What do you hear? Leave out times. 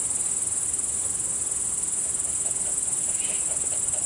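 A chorus of night insects chirring without a break, a continuous high-pitched trill.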